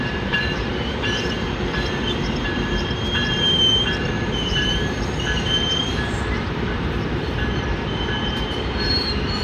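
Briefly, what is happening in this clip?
Coaster commuter train moving through the station, a steady rolling rumble with its wheels squealing against the rails in high, wavering tones.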